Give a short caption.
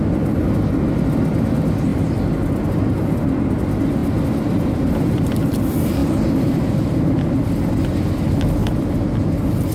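Steady low rumble of a car driving on a rain-wet road, heard from inside the cabin.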